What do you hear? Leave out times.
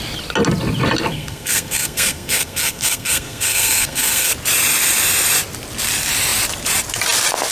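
Wrenches turning threaded black iron gas-pipe fittings tight, with runs of quick metallic clicks and scraping as the wrench jaws and the taped threads work.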